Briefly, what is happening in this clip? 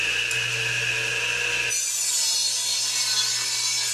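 Radial arm saw running with a steady motor whine while its blade cuts pallet wood into triangle pieces.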